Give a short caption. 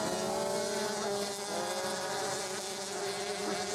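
Several small motocross bikes racing past at a distance, their engines buzzing, the overlapping notes rising and falling as the riders rev and change gear.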